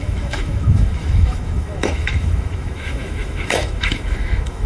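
Sharp cracks of a fungo bat hitting a softball. The loudest comes about three-quarters of the way in, with fainter knocks about two seconds in and near the end, over a low rumble.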